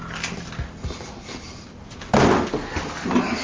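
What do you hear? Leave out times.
A kitchen trash can being used.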